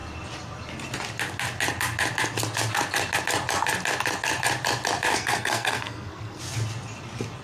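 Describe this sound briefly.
Metal fork whisking beaten egg in a glass bowl: fast, even clinking of the fork against the bowl in two bouts, with a short pause between them.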